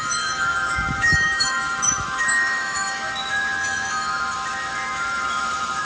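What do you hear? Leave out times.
Several hanging metal tube wind chimes ringing together: many overlapping tones that sustain and fade.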